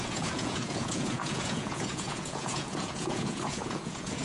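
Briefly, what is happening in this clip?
Village outdoor ambience: a faint background hush broken by scattered, irregular knocks and clacks.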